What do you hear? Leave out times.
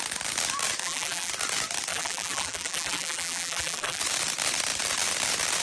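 Consumer fireworks crackling.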